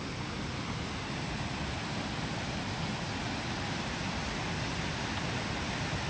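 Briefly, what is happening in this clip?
Muddy floodwater of a swollen river rushing steadily over rocks and construction wreckage, a dense unbroken wash of water noise.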